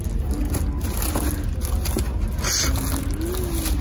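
Steady store background hum under light handling of plastic-wrapped gift wrap rolls, with a few faint clicks and one brief, louder rustle about two-thirds of the way in.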